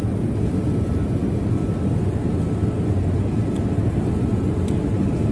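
Steady low drone of jet airliner cabin noise in flight, engines and rushing air heard from inside the cabin, with two faint clicks about three and a half and four and a half seconds in.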